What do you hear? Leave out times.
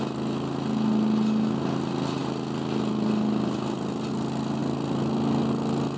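Scag Giant Vac truck-loader leaf vacuum running steadily, its 18 hp Briggs & Stratton Vanguard V-twin engine and fan sucking leaves through the 10-inch hose with a rush of air. The engine note wavers slightly now and then.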